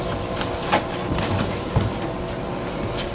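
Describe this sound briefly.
Irregular light clicks and taps of a ferret's claws scampering on a hardwood floor as it plays, over a faint steady hum.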